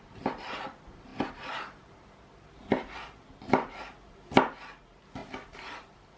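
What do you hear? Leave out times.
Kitchen knife chopping tomato into small pieces on a wooden cutting board: about eight sharp knocks of the blade on the board at uneven intervals, each with a short softer swish of the cut.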